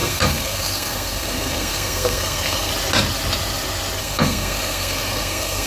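Spiced masala sizzling in a steel pot as mutton trotters are stirred through it with a stainless steel spatula, which clinks sharply against the pot three times.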